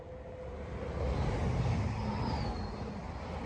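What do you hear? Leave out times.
Passenger train running through the station close by on the near line.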